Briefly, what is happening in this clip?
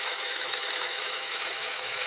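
Small electric motor and plastic gears whirring steadily.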